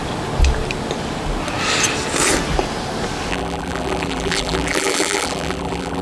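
Spaghetti being eaten: several short, noisy slurps of noodles, the loudest lasting about half a second near the end, with a few light clicks of forks between them.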